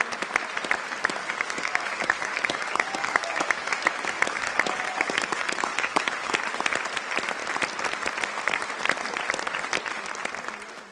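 Theatre audience applauding steadily, the clapping dying away over the last second or so.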